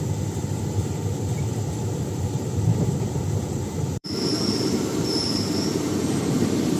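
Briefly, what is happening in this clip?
Malabar Express passenger train running along the rails: a steady low rumble, broken by three abrupt cuts.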